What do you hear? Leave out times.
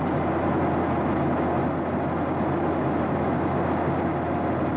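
Steady cabin noise of a Boeing 737-800 in flight at altitude, heard inside the cabin from a window seat: the drone of its CFM56-7B turbofan engines mixed with the rush of air along the fuselage.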